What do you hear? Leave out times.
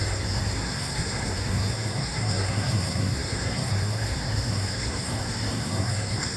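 Crickets chirring in a steady, unbroken night chorus, a high continuous trill.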